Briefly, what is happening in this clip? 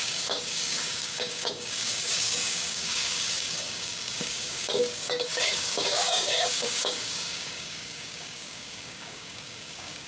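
Chopped garlic and butter sizzling in hot oil in a wok, with a metal ladle scraping and knocking against the pan as it stirs.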